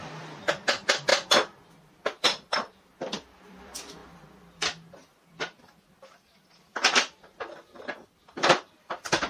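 Wooden clamp parts knocking and clattering as a homemade wooden bar clamp is taken apart: dowel pins pulled from the holes of the wooden bars and the pieces set down on the bench. A quick run of sharp taps comes about half a second in, with more clusters of knocks later on.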